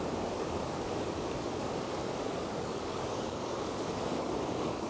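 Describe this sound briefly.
Ocean surf breaking and washing over lava rocks, a steady rush of water.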